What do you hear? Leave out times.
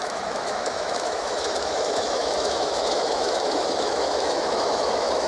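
Battery-powered LGB Corpet-Louvet model locomotive and its wagons running along garden railway track.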